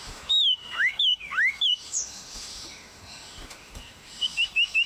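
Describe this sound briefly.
Male common iora singing.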